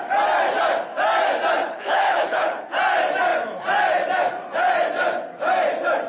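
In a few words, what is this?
crowd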